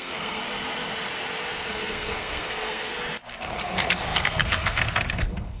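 Right-angle die grinder with a Tercoo bristle blaster disc running steadily against rusty steel, stripping the rust back to bare metal. After a sudden break about three and a half seconds in, rapid ticking of the bristles on the steel, with a whine falling in pitch as the tool slows.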